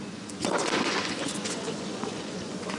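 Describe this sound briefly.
A tennis serve struck with a sharp crack.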